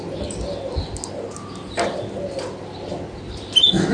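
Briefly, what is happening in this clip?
Caged canary giving a few short chirps.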